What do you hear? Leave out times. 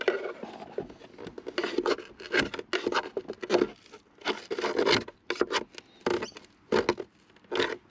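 Plastic dashboard trim of a Holden VS Commodore being worked loose by hand: rubbing and scraping with many sharp clicks, coming in bursts with short pauses.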